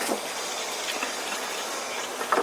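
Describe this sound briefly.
Honeybees humming steadily from an open top bar hive, with a few light knocks as the wooden top bars are handled.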